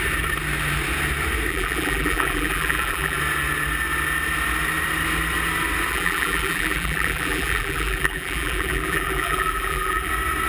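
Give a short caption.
Westfield race car's engine running hard at racing speed, heard from the open cockpit over a steady rush of noise. The engine pitch climbs and drops again and again through gear changes and corners.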